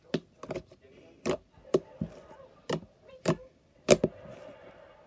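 Pink slime being squeezed and poked by hand, giving about a dozen sharp, irregularly spaced wet pops and clicks as air pockets in it burst.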